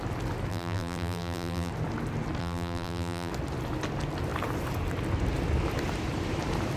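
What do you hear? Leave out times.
Beef short ribs bubbling and sizzling steadily in a thick tomato sauce in an enamelled pot as a wooden spoon stirs them.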